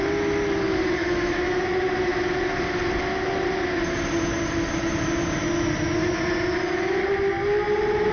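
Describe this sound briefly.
Mini quadcopter's brushless motors and propellers whining at a steady pitch that drifts slowly up and down with throttle, heard close up from a camera on board the quad.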